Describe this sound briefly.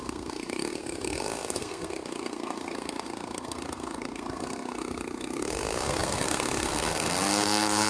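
Large-scale radio-controlled model airplane's engine running steadily at low throttle.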